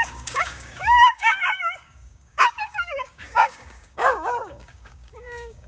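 Husky vocalising in a run of short, wavering yips and whines, the pitch bending up and down from call to call, with brief pauses between them.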